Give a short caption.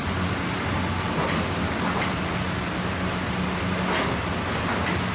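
Rubber sheet cooling machine running with a steady mechanical hum. A few short knocks come through it.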